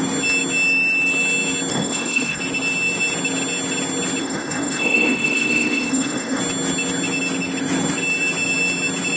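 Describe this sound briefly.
Automatic N95 mask-making machine running: a steady hum under several constant high-pitched tones, with a shrill tone that cuts in and out again and again like an alarm beep.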